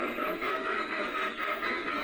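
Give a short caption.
Live-steam F-scale model of Rio Grande steam locomotive No. 490 running along the track with a rapid chuffing exhaust and steam hiss, its wheels rolling on the rails.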